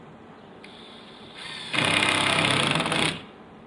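Power drill running under load as it drives a screw into a plywood subfloor, a buzzing run of about a second and a half starting about two seconds in, after a fainter whine about a second in.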